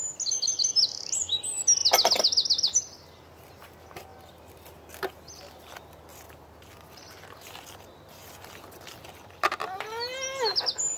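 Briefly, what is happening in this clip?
A songbird singing in three spells of fast, high chirps and trills.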